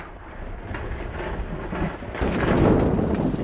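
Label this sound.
wind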